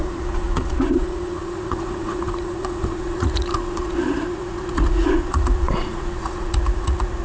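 Computer keyboard keystrokes: a few scattered taps, a pause, then a quicker run of key presses about four and a half seconds in, over a faint steady hum.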